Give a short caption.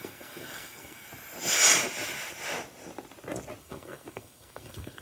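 A green latex balloon with a little water in it being blown up by mouth.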